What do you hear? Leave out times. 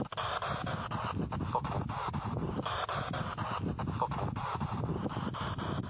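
Spirit box radio sweeping through stations: continuous hissing static chopped by rapid switching clicks.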